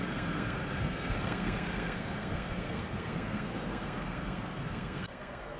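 Freight train running on the track, a steady rumble of wagons and rail noise. About four and a half seconds in it drops abruptly to a quieter, more distant train sound.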